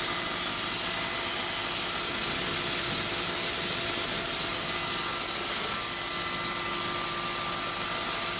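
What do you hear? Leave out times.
Shelled corn pouring from a grain truck's hopper door into a grain auger's hopper, a steady dense hiss, with the auger's machinery running underneath.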